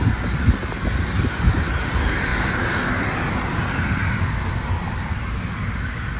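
Twin Pratt & Whitney Canada PW530A turbofans of a Cessna 550 Citation Bravo running at taxi power, a steady jet rush that swells about two and a half seconds in and then eases slightly. Wind buffets the microphone with low thuds near the start.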